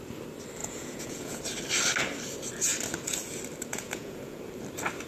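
Paper rustling and a few soft taps as the pages of a picture book are handled and turned, loudest about two seconds in.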